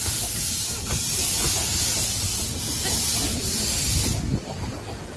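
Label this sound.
steam locomotive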